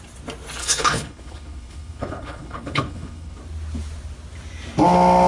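A few light knocks and clicks of handling a plug and cord, then about five seconds in the TruBind coil binding machine's electric coil inserter motor starts suddenly and runs with a steady hum, because its switch was already on when it was plugged in.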